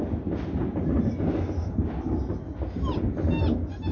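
Continuous rumbling and crackling of a heavy fireworks barrage, with a few short, falling whines from four-week-old Dobermann puppies about three seconds in.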